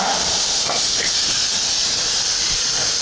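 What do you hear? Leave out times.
Steady hiss of compressed air from the mask machine's pneumatic air lines.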